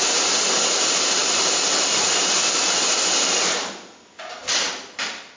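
Saeco automatic espresso machine's built-in coffee grinder running steadily, then stopping about four seconds in. A few short sharp knocks follow. The machine is resuming the requested coffee after its water tank was refilled.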